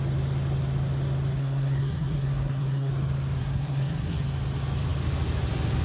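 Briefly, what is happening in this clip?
Helicopter in flight, heard from inside the cabin.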